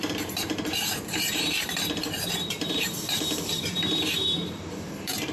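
A metal spoon scraping and clinking against a stainless-steel pan while stirring dry cumin seeds roasting on low heat, in irregular strokes.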